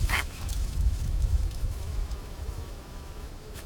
Sound effects > Animals
250830 12h02 Gergueil - Cat in bush
Subject : After finishing recording the bells in Gergueil, I noticed a cat was standing behind me. I decided to record it as it was going into a bush/high grass. Date YMD : 2025 August 30 Around 12h02 Location : Gergueil 21410 Bourgogne-Franche-Comté Côte-d'Or France. Sennheiser MKE600 with stock windcover. P48, no filter. A manfroto monopod was used as a boompole. Weather : A little windy more than the wind-cover could handle. Processing : Trimmed and normalised in Audacity.
single-mic, cat, mke600, sennheiser, 21410, outdoor, France, Gergueil, Cote-dor, pet-door, Hypercardioid, mke-600